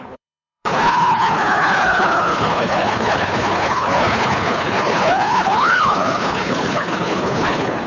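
Loud rushing noise of a roller coaster ride, wind and track, running steadily after a short silent gap. A long falling scream comes soon after it starts, and a voice cries out with a rising-and-falling 'whoa' about two thirds of the way through.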